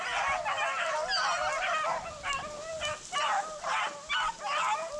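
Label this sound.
beagle pack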